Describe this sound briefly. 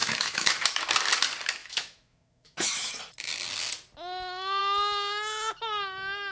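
A crinkly printed wrapper and tape are torn and peeled off a plastic mystery-ball capsule in several bursts of crackling.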